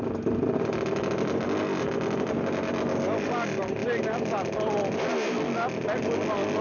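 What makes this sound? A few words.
motorcycle engine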